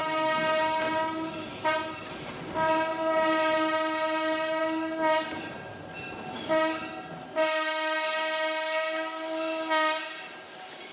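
Diesel locomotive air horn sounding a single steady tone in four blasts, long, long, short, long: the standard grade-crossing signal. The rumble of the moving train runs underneath and fades out shortly before the last blast ends.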